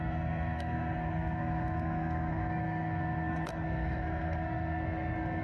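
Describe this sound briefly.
Airbus jet airliner cabin noise in the climb after takeoff: a steady roar of airflow and engines with many steady droning engine tones.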